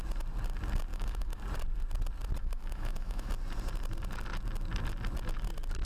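Steady low rumble of a car driving at highway speed, road and engine noise picked up by a dashcam inside the cabin.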